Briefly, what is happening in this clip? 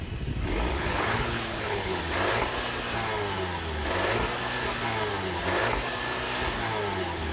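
VW Beetle R-Line's 2.0-litre turbocharged direct-injection four-cylinder, heard at the tailpipe, revved again and again while standing still.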